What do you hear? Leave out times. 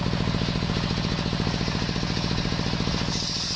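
Large belt-driven circular saw bench ripping a young coconut trunk into beams: a loud, steady machine drone with a bright hiss from the blade in the wood. Its tone shifts several times as the log is fed through.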